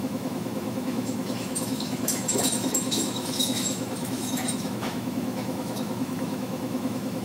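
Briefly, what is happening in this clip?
Two small dogs, a Shorkie and a Morkie, play-wrestling on carpet: faint scuffling and pattering of paws.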